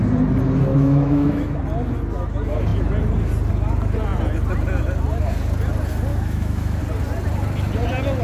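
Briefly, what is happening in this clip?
VW Scirocco R's turbocharged four-cylinder engine revving.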